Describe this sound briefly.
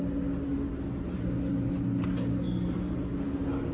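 US Elevator traction elevator running, heard from inside the cab: a steady low machine hum.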